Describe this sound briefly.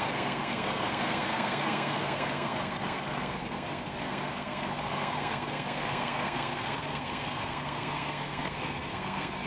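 Caterpillar D10N crawler dozer pushing a Caterpillar 631E wheel tractor-scraper: heavy diesel engines running steadily under load, with the dozer's steel tracks clanking and squealing.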